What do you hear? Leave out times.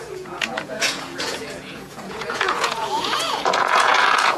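Small counting cubes clicking down onto a tabletop one at a time: a few sharp clicks.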